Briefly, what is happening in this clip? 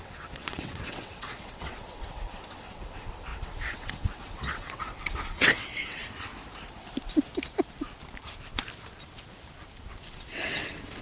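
Two Labrador retrievers chewing and tugging at a torn fabric dog bed.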